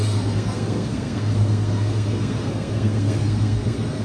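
A steady low hum throughout, with a brief crunch right at the start as a breaded, deep-fried fish cake on a stick is bitten into.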